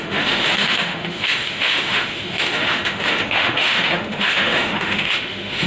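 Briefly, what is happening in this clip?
Newspaper rustling and crackling in short, irregular strokes as the sheets are lifted, turned and smoothed flat by hand.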